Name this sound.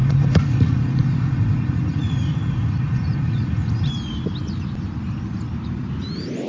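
football kick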